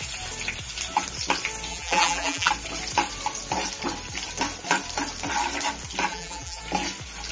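Sesame seeds sizzling in hot mustard oil with dal, chillies and curry leaves in a metal frying pan, toasting in the oil's heat after the flame is off. A metal ladle stirs and scrapes against the pan with repeated short clicks over a steady sizzle.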